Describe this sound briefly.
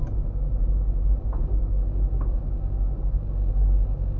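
Car cabin noise as heard from behind the windscreen.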